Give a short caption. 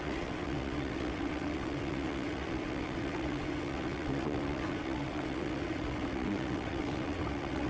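Steady sound of moving liquid over a low, steady hum.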